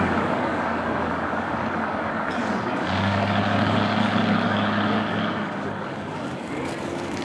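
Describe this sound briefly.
Sports cars driving off past the listener one after another, engines revving as they accelerate.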